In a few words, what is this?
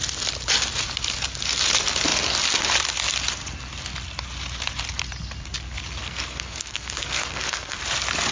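dry leaves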